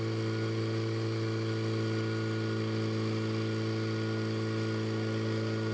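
Portable fire pump engine running steadily under load, pumping water through the hoses to the nozzles.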